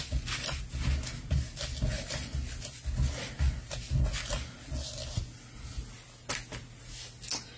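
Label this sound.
craft supplies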